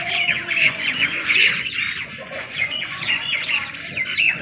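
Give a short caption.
Many small birds chirping and chattering continuously as a dense flock.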